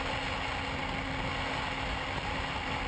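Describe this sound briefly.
Motorcycle engine running at a steady cruising speed, its pitch unchanging, under a heavy rush of wind noise on the microphone.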